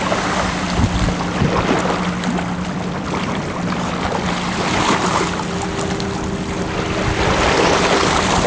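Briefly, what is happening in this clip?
Tugboat engine running steadily with a low hum while towing a barge, with gusts of wind buffeting the microphone and the wash of waves on the river.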